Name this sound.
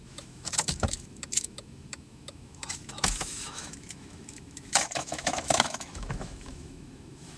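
car keys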